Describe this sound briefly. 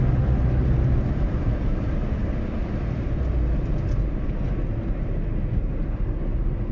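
Car driving along a road: steady engine and tyre rumble with a low engine hum.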